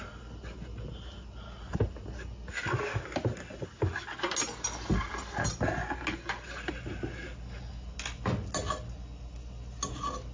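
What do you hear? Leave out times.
Irregular clinks and knocks of cookware and utensils on a gas stovetop: a metal fork tapping and scraping in a cast iron skillet among pans being handled.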